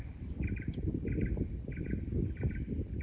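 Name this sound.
insect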